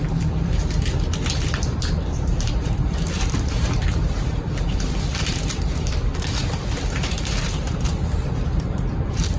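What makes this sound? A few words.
plastic bag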